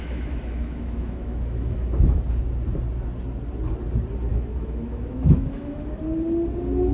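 Seibu 2000 series electric train pulling away: a steady low rumble with a short hiss at the start and two knocks, then a whine from the traction motors that climbs steadily in pitch from about four and a half seconds in as the train accelerates.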